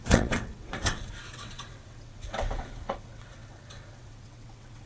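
Light clicks and knocks of hand tools and gear being handled: several in the first second and a couple more about three seconds in, over a steady low hum.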